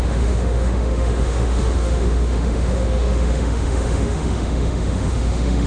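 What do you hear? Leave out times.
Staten Island Ferry's engines running with a steady low rumble, heard from on board.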